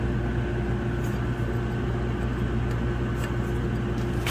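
Wrench on a brake caliper's bleeder screw, giving one sharp metallic click near the end as the screw is cracked loose, over a steady mechanical hum.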